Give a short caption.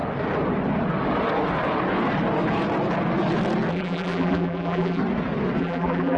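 Dassault Mirage 2000D fighter jets' SNECMA M53 engines running loud and steady in a flying display, with the afterburner lit.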